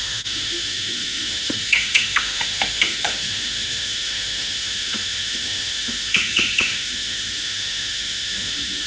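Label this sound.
monkey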